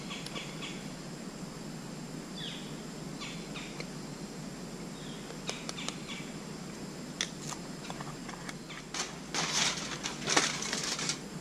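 Sheet of aluminum foil crinkling in a couple of loud bursts near the end, after a stretch of faint scattered clicks and taps.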